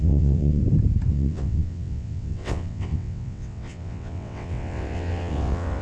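A low, steady rumble with a few sharp clicks as an adjustable wrench is worked on the plastic oil filter housing cap of a 2.2 Ecotec engine. A hiss swells near the end.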